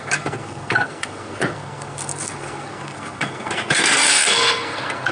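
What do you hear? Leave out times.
Metallic clinks and knocks of aluminium solar-panel mounting rails and fittings being handled and fixed. There are several separate knocks.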